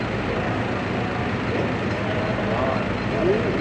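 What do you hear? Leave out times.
Busy wholesale produce market ambience: a steady din of vehicle noise and scattered background voices.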